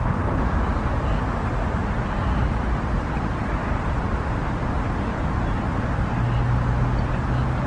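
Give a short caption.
Steady low outdoor rumble with no bird calls heard.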